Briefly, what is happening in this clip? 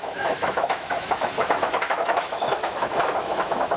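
Safari truck rolling across a wooden plank bridge.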